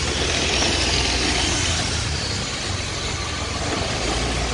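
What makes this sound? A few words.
motorcycle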